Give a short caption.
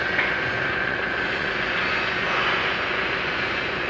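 Steady hum of a running machine in the background.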